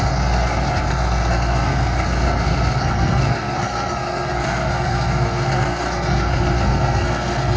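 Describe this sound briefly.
Diesel engine of a 2005 Manitou MT 1740 SLT telehandler running steadily while its hydraulics lower the telescopic boom, the engine note changing in strength several times.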